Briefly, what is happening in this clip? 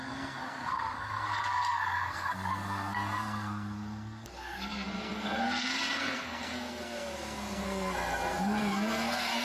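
Race car's engine revving up and falling back several times as it accelerates and brakes through a tight course, with tyres squealing.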